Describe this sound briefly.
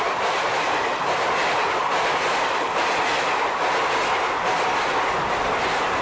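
Express passenger train hauled by a WAP7 electric locomotive passing through a station at speed.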